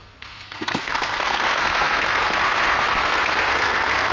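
Audience applauding, starting about half a second in and holding steady and loud.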